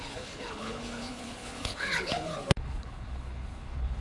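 Indistinct voices chattering, with a higher-pitched voice and a laugh. About two-thirds through, a sharp click cuts them off, and a low steady rumble takes over.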